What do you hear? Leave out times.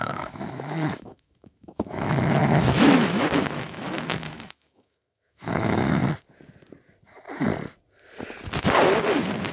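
A child's voice making wordless play noises: a run of breathy, rasping bursts.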